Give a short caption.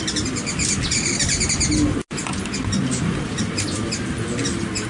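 Steady, high, shrill insect drone from insects such as cicadas or crickets.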